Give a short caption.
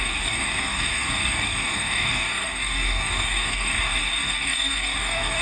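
Dirt-track race car engine running steadily, heard from inside the open cockpit, with the engines of the surrounding race cars mixed in.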